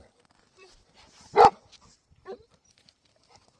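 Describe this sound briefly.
Golden retriever barking.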